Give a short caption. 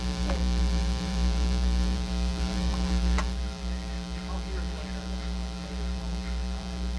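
Steady 60 Hz mains hum with a stack of overtones. The camera's AC adapter induced it into the recording: a ground-loop fault.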